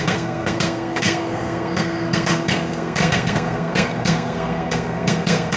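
Microwave popcorn popping inside a running microwave oven: irregular sharp pops, a few a second, over the microwave's steady hum.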